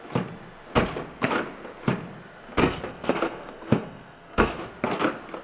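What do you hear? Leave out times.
Nerf Elite Disruptor blaster, a six-dart drum blaster, being primed and fired over and over.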